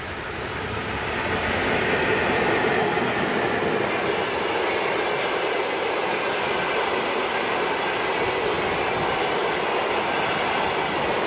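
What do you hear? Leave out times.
Passenger train hauled by an EP1 electric locomotive passing close by at speed.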